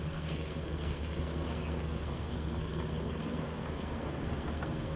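Steady outdoor background noise: a low hum under a high, insect-like hiss, with a few faint light ticks.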